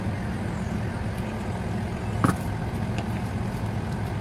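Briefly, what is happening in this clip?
Chicken strips sizzling in a grill pan on an induction hob over a steady low hum, with a few light knocks as dry fettuccine nests are set into the pan.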